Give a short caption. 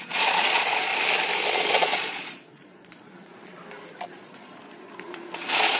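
Electric drill spinning a dried corn cob down a pipe sheller lined with tek screws, stripping the kernels off so they rattle down into a plastic bucket.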